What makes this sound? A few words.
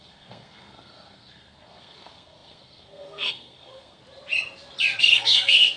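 rooster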